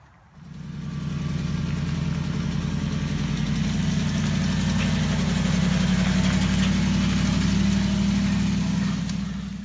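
Ram pickup truck's engine running under load as it tows a car trailer carrying a 1978 Oldsmobile Cutlass. It comes in about half a second in, builds over the next second and then holds as a steady low engine note, a little louder in the middle, until it stops abruptly at the end.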